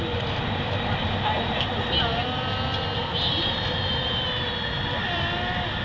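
Light-rail train running along the track, heard from inside the car: a steady running rumble with a faint constant hum, and a few faint higher tones rising and falling in the middle.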